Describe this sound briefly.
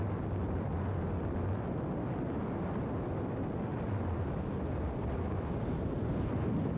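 Steady rush of wind buffeting the microphone of a camera carried by a paraglider in flight, heaviest in the low rumble.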